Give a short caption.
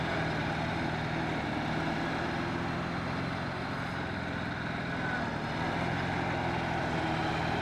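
Bobcat 440B skid-steer loader's engine running steadily as the machine drives and turns, its pitch rising and dipping slightly with throttle and load.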